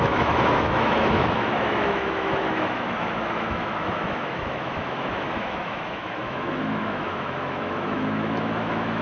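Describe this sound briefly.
1987 Yamaha 30 HP three-cylinder two-stroke outboard running flat out.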